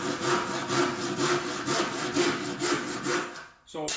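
Hand saw cutting a 45-degree angle into the end of a softwood skirting board with short, quick, even strokes, stopping near the end.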